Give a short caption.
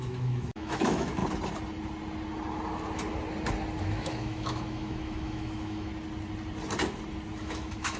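Loadmaster rear-loader garbage truck running at the curb.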